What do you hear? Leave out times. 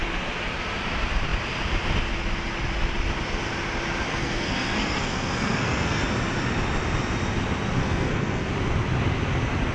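Airbus A350-1000's Rolls-Royce Trent XWB-97 turbofans running at taxi power: a steady jet whine and rumble.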